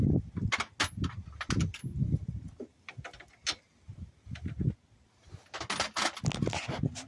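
Metal sockets and a ratchet clinking and tapping against the brake caliper bolts as socket sizes are tried, with scattered low rumbling noise in between.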